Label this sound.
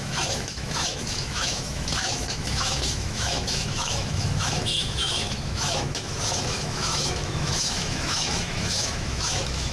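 spatula stirring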